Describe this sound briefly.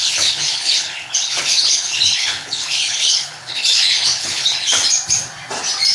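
Wooden rolling pin rolling paratha dough on a wooden board, with a few sharp knocks of the pin and board.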